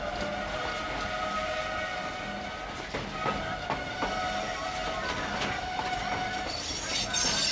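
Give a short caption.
Train brakes squealing while the train rolls along, several steady shrill tones at once.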